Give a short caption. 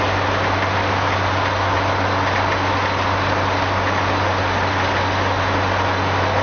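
Vehicle engine droning at a steady speed under loud road and wind noise inside the cab.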